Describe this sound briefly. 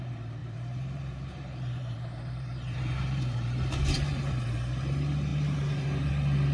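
Toyota Land Cruiser 70-series engine pulling steadily in low range as the vehicle crawls up a steep rocky track, growing louder as it comes closer.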